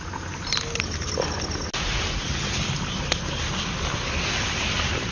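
Hands tossing a large heap of spiced french fries on a plastic sheet, making a steady rustle that starts about one and a half seconds in, after a few faint clicks.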